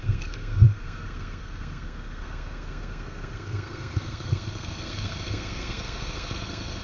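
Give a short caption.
Off-road vehicle engine running steadily while riding a gravel trail, with several loud low thumps from the ride.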